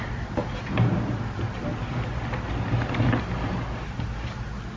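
Wooden art box being opened: its metal latch is worked and the wooden lid lifted, giving a few light knocks and rubs of wood, one near the start, one about a second in and one a little past three seconds.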